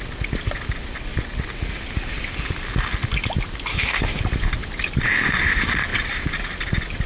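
Water splashing and sloshing in an ice-fishing hole as a brown bullhead thrashes at the surface, with scattered low knocks. The loudest splash comes about five seconds in.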